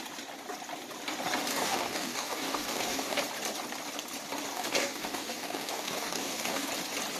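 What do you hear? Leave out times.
Hail falling with rain, a dense steady patter of stones striking the pavement with many sharp clicks.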